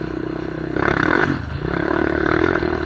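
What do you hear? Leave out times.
2003 Honda 400EX quad's single-cylinder four-stroke engine, fitted with a White Bros aftermarket exhaust, under way on a dirt trail. It revs up and eases off again and again, its pitch climbing in several pulls with short drops between them.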